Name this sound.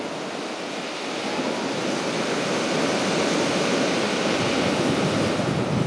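surf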